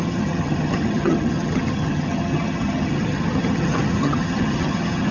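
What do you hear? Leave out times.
JCB 4CX backhoe loader's diesel engine running steadily under load as the backhoe digs and swings.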